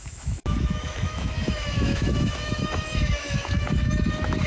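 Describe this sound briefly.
A steady, high-pitched mechanical whine with several overtones, wavering slightly in pitch, over gusty wind buffeting the microphone, with a few sharp clicks.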